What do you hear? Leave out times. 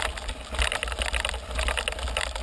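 Mountain bike riding up a gravel road: the tyres crunch over loose gravel with frequent clicks and rattles from the bike, over a steady low rumble.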